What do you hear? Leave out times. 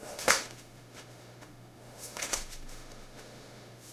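A small deck of affirmation cards being shuffled by hand.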